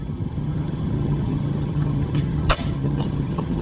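A mouthful of ramen noodles being chewed close to the microphone, with one sharp click a little under three seconds in.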